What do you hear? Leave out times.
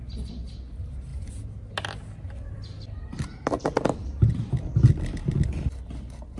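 Metal tool handling while the motor of a Makita cut-off saw is taken apart by hand: scattered clinks, taps and scrapes of screwdriver, screws and casing.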